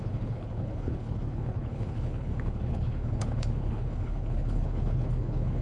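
Motor yacht's inboard engine running steadily with a low hum, with water noise around the hull. Two light clicks come about three and a half seconds in.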